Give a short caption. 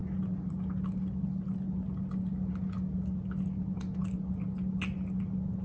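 A person chewing and biting into a soft flour-tortilla brisket burrito close to the microphone, with small wet mouth clicks, over a steady low hum.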